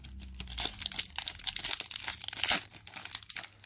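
Foil wrapper of a 2022 Donruss football trading-card pack being torn open and crinkled in the hands: a dense run of crackles, loudest about three seconds in.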